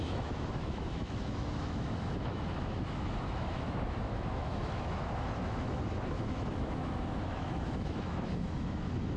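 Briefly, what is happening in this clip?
Steady wind rush over the microphone and the running of a Honda CB 250F Twister's single-cylinder engine cruising at highway speed, with tyre and road noise.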